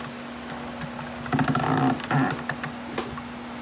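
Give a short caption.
Handling noise.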